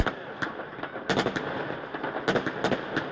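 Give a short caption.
Fireworks and firecrackers going off without a break.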